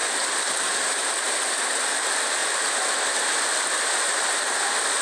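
Heavy rain pouring onto clay tile roofs: a steady, dense hiss with no let-up.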